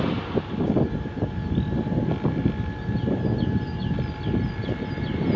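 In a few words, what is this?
jet engine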